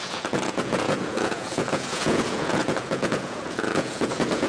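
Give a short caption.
Fireworks going off without a break.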